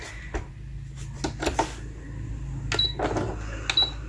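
A few faint, scattered clicks and light handling sounds as paper is set under a sewing machine's presser foot, over a faint steady low hum.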